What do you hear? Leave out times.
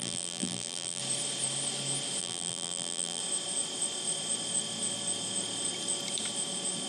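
Steady outdoor background of continuous high-pitched trilling, typical of a late-summer insect chorus.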